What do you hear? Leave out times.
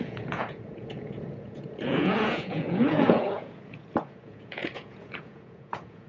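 A zippered makeup train case being unzipped and opened.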